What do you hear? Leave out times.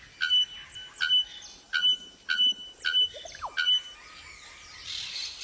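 Bare-throated bellbird calling, said to be the loudest of all birds.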